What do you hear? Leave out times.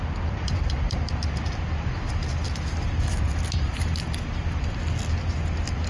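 Kittens' paws scampering and pouncing on dry straw and grass: light, irregular crackles and rustles in short clusters, over a low steady rumble.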